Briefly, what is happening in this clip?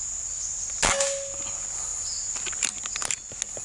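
PCP air rifle shots.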